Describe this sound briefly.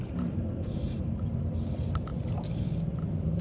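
A steady engine drone over a low rumble.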